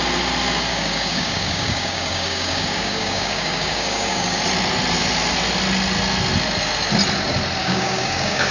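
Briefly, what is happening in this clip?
Diesel machinery running steadily, with a few short sharp knocks now and then.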